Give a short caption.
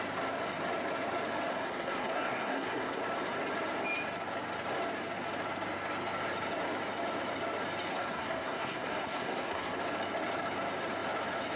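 Metal lathe spinning a Ford CD4E automatic transmission's torque converter while the lathe tool cuts its steel shell open. The sound is a steady, loud machining noise with several held ringing tones and no break.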